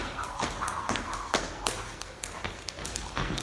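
Skipping rope turning and slapping a hard hall floor, with trainers landing lightly on side-to-side jumps: a steady run of sharp taps, two or three a second.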